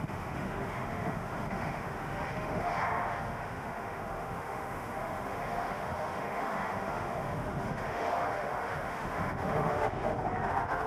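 Boeing 737-300's CFM56-3 turbofan engines running at taxi power as the jet rolls slowly by, a steady jet rush with a faint whine coming in about nine and a half seconds in. Gusty wind rumbles on the microphone underneath.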